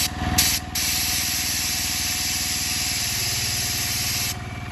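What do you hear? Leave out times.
A Kubota single-cylinder diesel engine runs an Iwata air compressor.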